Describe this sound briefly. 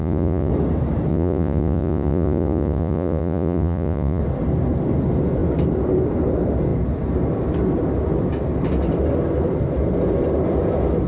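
Passenger train running at speed, heard from inside the carriage: a steady low rumble of wheels on rails and running gear.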